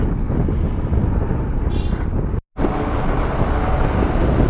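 Wind rushing over the microphone and road noise from a motorcycle under way. The sound cuts out completely for a split second a little past halfway, then comes back with more hiss.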